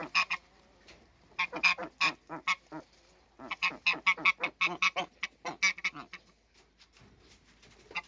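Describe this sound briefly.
Domestic geese honking.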